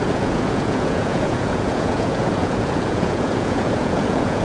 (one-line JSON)
{"title": "cascade de langevin, ile de la reunion", "date": "2010-08-01 10:59:00", "description": "cascade de langevin plan densemble", "latitude": "-21.31", "longitude": "55.64", "altitude": "396", "timezone": "Indian/Reunion"}